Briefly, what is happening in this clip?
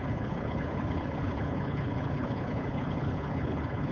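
Bus engine idling steadily, a constant low hum with a thin steady high whine on top.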